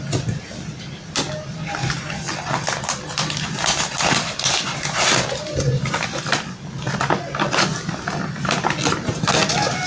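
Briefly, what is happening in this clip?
Paper food wrapping crinkling and rustling in repeated bursts as a wrapped portion of nasi Padang is unfolded by hand.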